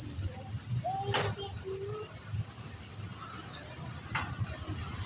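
Steady high-pitched trilling of insects, typical of crickets, with a single sharp click about a second in.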